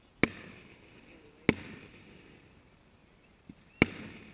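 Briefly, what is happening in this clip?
Aerial fireworks shells bursting.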